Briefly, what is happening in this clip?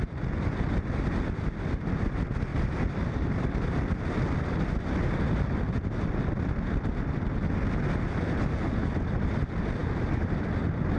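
Wind buffeting a camera mounted on the outside of a 1941 Chevrolet, over the car's engine and tyre noise as it drives along at a steady road speed.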